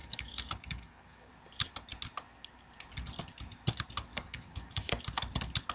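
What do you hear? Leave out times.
Typing on a computer keyboard: rapid key clicks in quick runs broken by short pauses.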